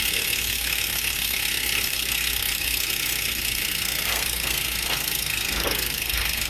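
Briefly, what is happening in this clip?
Novatec D042SB rear hub's three-pawl freehub clicking rapidly as the rear wheel coasts, a steady ratchet buzz that slowly grows quieter as the wheel spins down.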